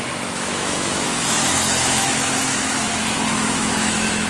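Batik Air Airbus A320's jet engines on the landing roll: a rushing roar with a low droning hum that grows louder about one and a half seconds in as the engines spool up for reverse thrust.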